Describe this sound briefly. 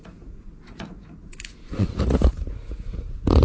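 Hand snips working at a bicycle cable: irregular clicks, crunches and knocks as the blunt blades chew at it rather than cutting cleanly.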